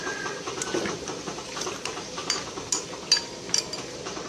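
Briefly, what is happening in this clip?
Steady background hiss.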